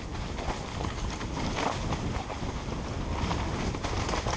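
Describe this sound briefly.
Wind rumbling on a helmet-mounted camera microphone as a mountain bike rolls fast down a rough forest trail. Scattered sharp knocks and rattles come from the bike hitting bumps.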